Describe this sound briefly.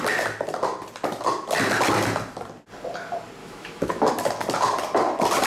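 Speed Stacks plastic sport-stacking cups being stacked up and down at speed: a fast clatter of cups clacking together and tapping on the stacking mat.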